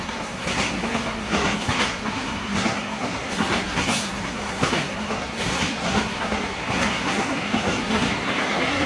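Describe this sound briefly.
Intermodal freight train passing close by, its wagons loaded with lorry trailers, wheels clacking in a steady rhythm over the rail joints under a continuous rumble.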